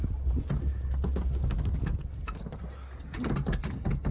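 Freshly landed albacore tuna thrashing and beating its tail against a plastic cooler lid: scattered knocks and slaps that turn into a rapid flurry near the end, over a steady low rumble from the boat.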